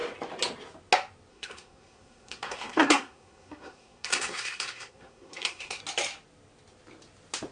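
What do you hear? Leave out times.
Small desk items and plastic organiser boxes being picked up, sorted and set down on a wooden floor.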